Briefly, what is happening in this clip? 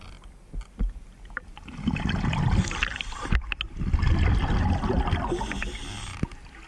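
Underwater recording of a scuba diver breathing through a regulator.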